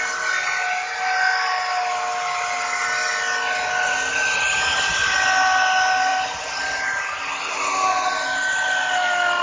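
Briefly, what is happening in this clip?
Handheld electric plunge router running at full speed with a high steady whine.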